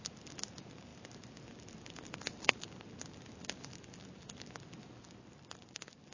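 Campfire of burning twigs crackling quietly: irregular small pops and snaps, with one sharper pop nearly three seconds in, over a low steady rush of flame.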